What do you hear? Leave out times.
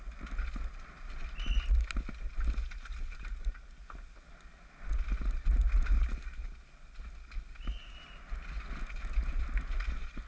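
A Scott Gambler downhill mountain bike clattering and rattling at speed over a rocky dirt trail, heard through a helmet-mounted GoPro's housing, with deep wind buffeting on the microphone and frequent sharp knocks from rocks and landings.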